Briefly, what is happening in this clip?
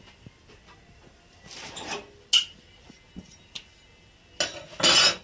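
A spoon clinking and scraping in a bowl as rice-flour batter is stirred and beaten.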